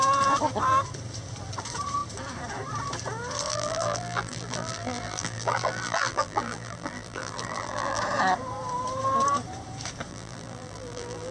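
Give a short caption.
A flock of backyard hens clucking and squawking as they crowd and peck together, with many short calls overlapping throughout.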